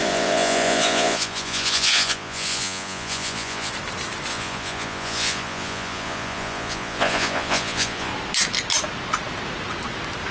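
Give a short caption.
Two-burner camp stove burning under pots of simmering soup and boiling water.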